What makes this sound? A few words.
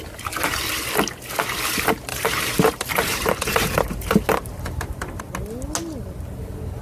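liquid pouring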